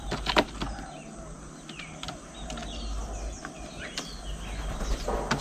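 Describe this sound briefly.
Many birds chirping and calling around a feeder, with a repeated lower call running underneath. A few louder, sharper calls stand out.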